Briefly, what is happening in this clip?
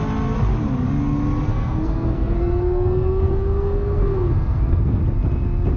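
A car's engine at full throttle from a launch, heard from inside the car.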